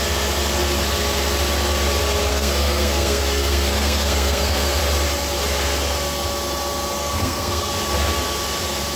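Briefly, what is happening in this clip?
Neato D7 robot vacuum running: a steady motor hum with a thin whine.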